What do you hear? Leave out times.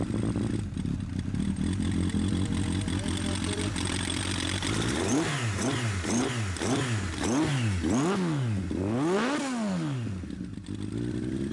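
Suzuki GSX1100S Katana's air-cooled inline four breathing through a hand-bent 4-into-1 exhaust with a straight-through silencer.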